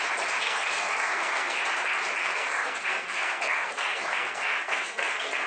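Audience applauding, a dense steady clapping in which single claps stand out more toward the end.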